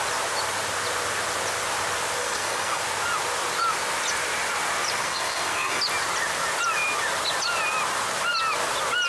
Soundscapes > Nature
Birds on the coast 1
birds, gull, field-recording, bird, waves, coast, nature